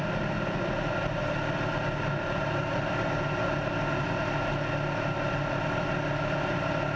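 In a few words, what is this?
race car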